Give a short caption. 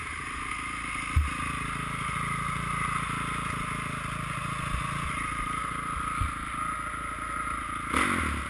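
Honda CRF450 four-stroke single-cylinder dirt bike engine running at low speed, heard from a helmet camera, with a few sharp knocks and bumps.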